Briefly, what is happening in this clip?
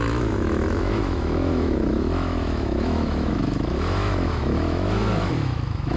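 Several motocross bikes' engines revving up and down at once, their pitches rising and falling and crossing over one another, over a steady low rumble.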